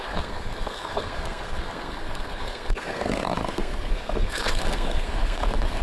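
Fast-moving creek water rushing and gurgling steadily, with wind rumbling on the microphone. A brief splash about four and a half seconds in as the brown trout is let back into the current.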